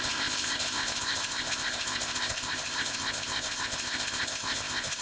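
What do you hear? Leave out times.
Homemade three-cylinder, six-stroke compressed-air engine running steadily through a pressure regulator, a fast, even stream of pulses with its flywheel spinning.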